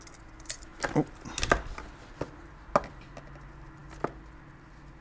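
Workbench handling noises: about half a dozen sharp clicks and taps as small plastic plug parts are set down on a cutting mat, with gloved hands handling the cable in between.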